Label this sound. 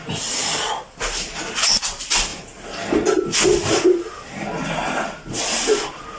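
breathing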